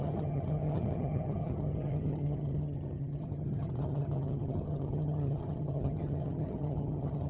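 Pickup truck engine idling steadily, heard close to its bed-mounted chrome exhaust stack as a steady low rumble.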